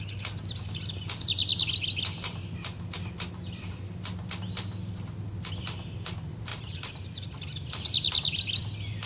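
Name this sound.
keyboard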